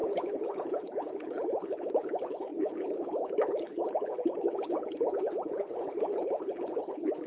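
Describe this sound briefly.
Air bubbles bubbling steadily in water, a dense run of many small rising blips in quick succession.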